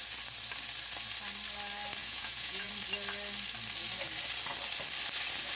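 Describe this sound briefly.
Chopped onion frying in oil in a nonstick pan.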